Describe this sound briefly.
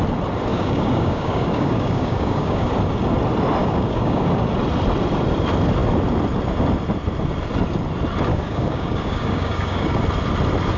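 Motorcycle riding along, its engine running steadily under a heavy, even rush of wind on the microphone.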